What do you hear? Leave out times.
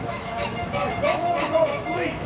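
Passing cyclists whooping and calling out over steady street noise.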